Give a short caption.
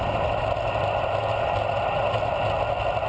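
Steady rush of wind across the microphone, with tyre noise from a bicycle descending a paved road at speed.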